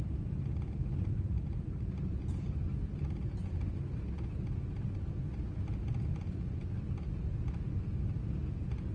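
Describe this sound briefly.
Steady low rumble of engine and airflow noise inside an airliner cabin during its descent to land.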